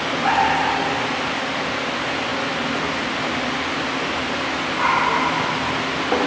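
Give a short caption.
Steady hiss of church room noise.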